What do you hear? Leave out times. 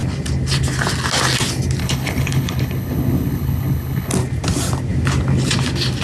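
Glossy paper stickers being peeled off their backing sheet and pressed onto a card planner cover: scattered crinkles, peels and short taps.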